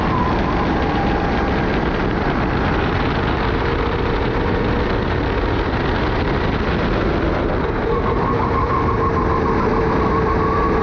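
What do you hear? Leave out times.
Racing kart engine running at race pace, its pitch slowly rising along the straights and falling back into the corners, under heavy wind rush on a helmet-mounted camera.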